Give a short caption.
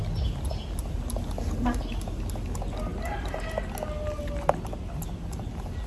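A macaque's fingers pick and rustle through a man's hair, with faint crackling clicks throughout. Birds call in the background.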